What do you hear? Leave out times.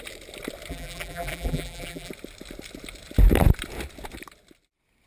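Muffled underwater sound heard through a submerged action camera's housing: water sloshing and gurgling with small crackles.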